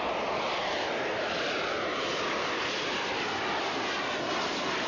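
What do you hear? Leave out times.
Harrier jump jet's Rolls-Royce Pegasus vectored-thrust turbofan running as the aircraft hovers and edges forward on jet lift.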